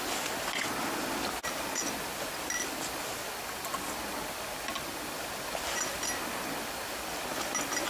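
Sharp metallic clicks and taps from an old Lefaucheux double-barrel 16-gauge shotgun being handled with its action broken open, cartridges worked at the breech. The clicks come irregularly, the loudest about half a second and half a second in, with a cluster near the end.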